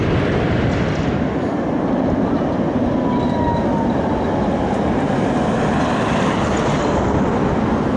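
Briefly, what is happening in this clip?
Articulated electric tram running on street track: a steady rumble of wheels and running gear.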